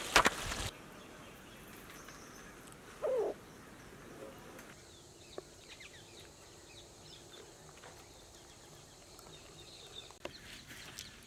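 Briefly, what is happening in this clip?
Chickens clucking in the open.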